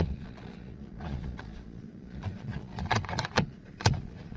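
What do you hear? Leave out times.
Irregular light clicks and knocks of a socket tool and fingers against the plastic and metal under a dashboard as a small screw is worked into place.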